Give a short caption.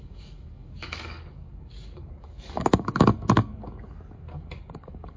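Hard plastic action figure and its parts being handled and posed: small clicks and rustles.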